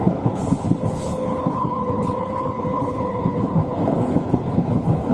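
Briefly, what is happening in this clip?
EMU electric local train passing at speed.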